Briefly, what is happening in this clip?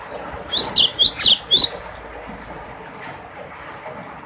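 Cinereous tit (gelatik batu) calling in bouts of rapid, sharp, high notes. There are five bouts.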